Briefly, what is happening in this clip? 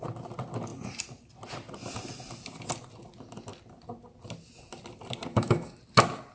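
Hands and a screwdriver working an old wall light switch loose from its electrical box: irregular scraping, rattling and small clicks of the switch's metal strap, plastic body and stiff wires.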